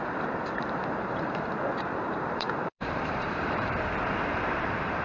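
Steady outdoor background noise of a town street, with a few faint ticks early on. About two and a half seconds in there is one sharp click and a split-second dropout to silence where the recording is cut, then the same steady noise carries on.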